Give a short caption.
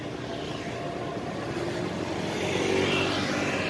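Road vehicle noise.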